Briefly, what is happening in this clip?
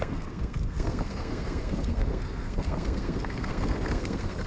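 Wind buffeting the microphone as a steady rough rumble, heaviest in the low end.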